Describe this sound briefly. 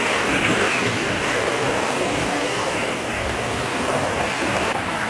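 A small mountain waterfall and stream running steadily, heard as an even hiss of water close by.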